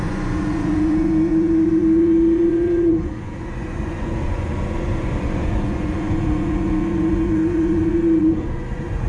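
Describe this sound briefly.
Lamborghini Aventador SV's V12 through a catless Fi Exhaust full system, heard from inside the cabin while driving.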